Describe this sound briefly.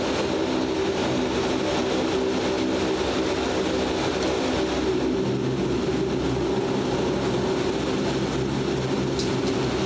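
Cabin of a DHC-8 Q400 turboprop taxiing: its Pratt & Whitney PW150A engines and six-bladed propellers give a steady drone made of several low, steady tones.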